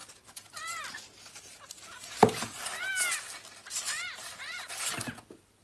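Newborn kitten mewing: several short, high-pitched mews, each rising and falling in pitch. About two and a half seconds in there is a knock, and a softer thump comes near the end, as the kitten scrambles in a cardboard box.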